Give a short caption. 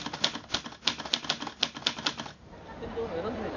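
Rapid sharp clicks in two bursts.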